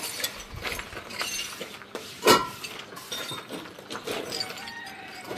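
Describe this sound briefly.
Irregular clinks and knocks of objects being handled, scattered throughout, with voices in between.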